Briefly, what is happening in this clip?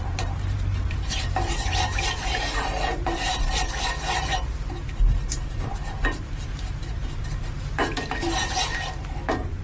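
Plastic slotted spatula stirring and scraping flour through oil in a nonstick frying pan, in spells with scattered clicks and taps against the pan.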